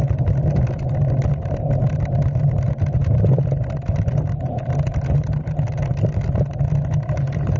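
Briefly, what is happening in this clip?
Steady rumble of a gravel bike's tyres rolling over a dirt trail, heard close up through a handlebar-mounted camera.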